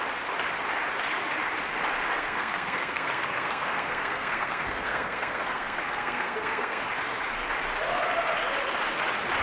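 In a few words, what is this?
applause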